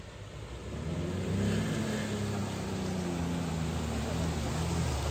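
Jeep Wrangler TJ's 4.0-litre straight-six revving hard under load as it drives through deep mud, getting louder about a second in, with the tyres churning and throwing mud.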